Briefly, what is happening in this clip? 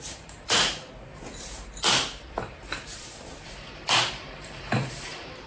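Lids and other small items being picked up and set back down on a countertop while it is dusted: a series of about eight sharp knocks at irregular intervals.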